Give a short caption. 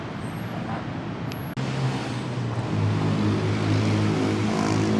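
Street traffic noise as a steady wash.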